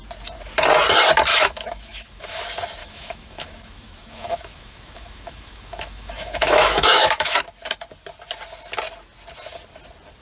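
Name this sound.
paper trimmer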